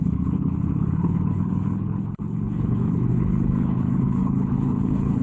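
Motorcycle engine running at a steady pitch while being ridden, heard from the rider's position. The sound drops out for an instant about two and a half seconds in, then the engine carries on at much the same pitch.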